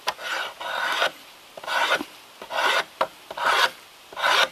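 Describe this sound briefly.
Drawknife shaving a wooden handle blank, each pull of the blade a short rasping scrape.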